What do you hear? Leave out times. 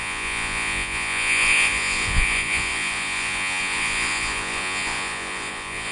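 Steady rush of wind and longboard wheels rolling fast on asphalt during a downhill run.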